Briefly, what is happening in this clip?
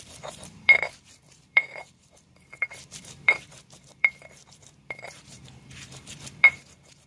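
Stone pestle grinding and knocking in a stone mortar (cobek and ulekan), crushing chilies, shallots and lamtoro seeds into sambal.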